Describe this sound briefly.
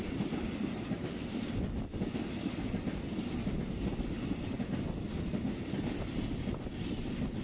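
Freight train of empty Sggrss articulated container flat wagons rolling past close by, a steady, loud rumble of wheels on the rails.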